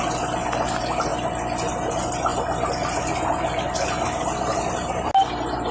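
Steady trickle and splash of aquarium water running, as from filter outflows in a fish room, with a faint steady hum under it. A single brief knock about five seconds in.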